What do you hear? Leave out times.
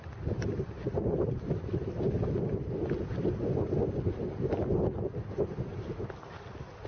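Wind buffeting the microphone in a low, rough rumble.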